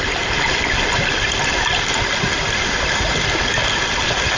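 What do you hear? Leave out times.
Underwater ambience picked up by a camera in its housing: a steady watery hiss with scattered faint clicks and crackles.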